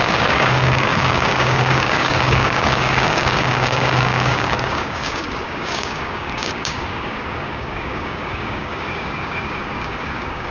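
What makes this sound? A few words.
rain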